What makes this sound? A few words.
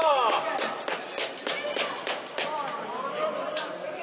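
clapping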